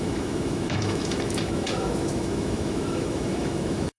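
Glass waist door of a grandfather clock swung shut with one thump about a second in, followed by a few faint clicks, over a steady low room hum.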